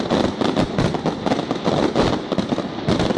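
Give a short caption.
Dense, rapid barrage of aerial firework shells bursting, with crackling stars layered over the reports.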